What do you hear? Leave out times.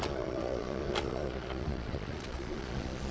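Wind buffeting the microphone over a steady low rumble as a Lectric XP e-bike rolls along a sidewalk.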